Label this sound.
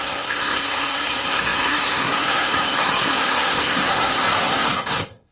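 cordless drill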